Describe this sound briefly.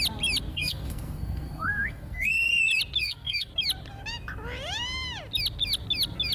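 Rose-ringed parakeets screeching.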